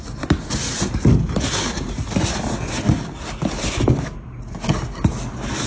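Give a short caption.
Cardboard retail box being handled as its printed sleeve is slid off the inner box.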